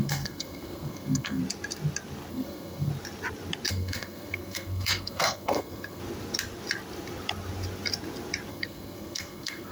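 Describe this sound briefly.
Irregular small plastic clicks and light knocks from handling the parts of a toy train engine's plastic chassis.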